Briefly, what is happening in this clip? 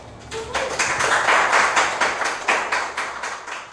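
A few people clapping by hand.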